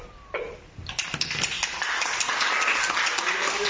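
A group of people clapping, a dense run of claps that begins about a second in and carries on to the end, with some voices under it.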